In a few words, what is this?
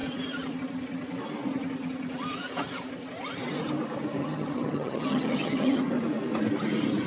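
RC car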